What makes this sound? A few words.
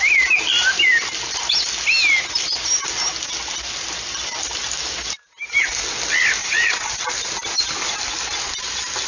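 bird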